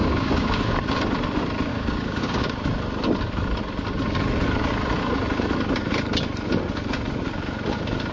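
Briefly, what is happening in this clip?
Dirt bike engines.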